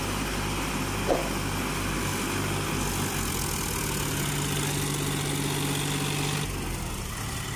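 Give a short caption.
Diesel tractor engines idling.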